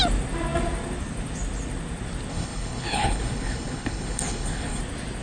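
A cat meowing: one call falling in pitch at the start, then fainter meows about half a second in and about two and a half seconds in. A single sharp click about four seconds in.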